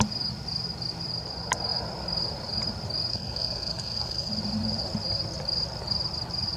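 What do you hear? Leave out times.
A cricket chirping: a high, evenly pulsed trill repeating steadily.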